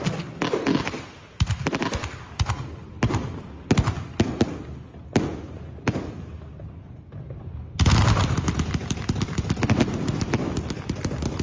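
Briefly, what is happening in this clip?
Fireworks.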